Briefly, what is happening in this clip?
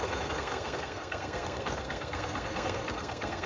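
Air-cooled motorcycle engine running steadily just after a kick start, without a battery: its ignition is fed directly from the magneto coil's AC output.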